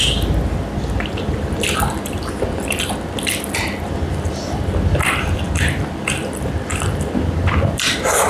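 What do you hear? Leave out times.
Close-miked chewing and wet mouth sounds of someone eating rice with fish curry, with many small smacks and clicks over a steady low hum.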